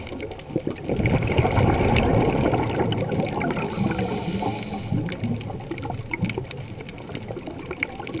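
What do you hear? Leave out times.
Scuba diver breathing through a regulator underwater: a short hiss on each inhalation.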